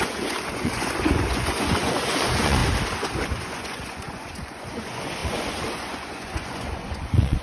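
Wind blowing across the microphone in gusts over small waves washing ashore; the strongest gusts come about two and a half seconds in and just before the end.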